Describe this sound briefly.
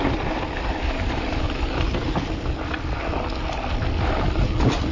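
Canyon Spectral AL 6.0 full-suspension mountain bike riding down a dusty, rocky trail: tyres rolling and crunching over loose dirt and stones, with scattered sharp clicks and knocks from the bike rattling over rocks. Wind rumbles on the chest-mounted microphone throughout.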